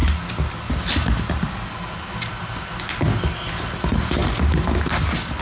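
Kittens' paws thumping and scrabbling on a leather sofa as they pounce and wrestle: a run of soft thuds and claw scratches. The loudest thump comes about three seconds in, and a quick flurry follows about a second later.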